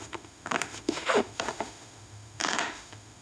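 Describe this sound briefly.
Round silicone pop-it fidget toy with a Pikachu Poké Ball design, its bubbles pressed through one after another by a child's fingers: a string of loud, sharp pops at uneven intervals, some in quick runs.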